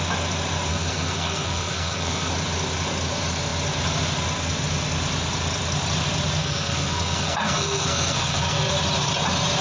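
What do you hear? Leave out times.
Hydraulic excavator's diesel engine running steadily as it digs and loads soil into a dump truck.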